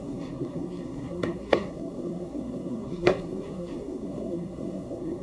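Two short, sharp knocks, the first about one and a half seconds in and the louder second one about a second and a half later, over a steady low hum.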